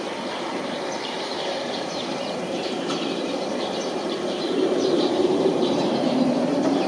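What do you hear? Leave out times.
Embraer 175 jet airliner climbing out after takeoff.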